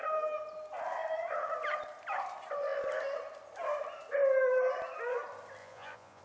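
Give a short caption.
Several dogs barking and yelping in repeated bouts, their calls sometimes overlapping at different pitches: hunting dogs giving voice during a rabbit hunt.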